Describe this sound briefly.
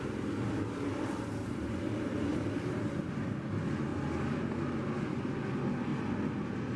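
Several dirt-track sport modified race cars' V8 engines running around the track together in a steady, dense drone.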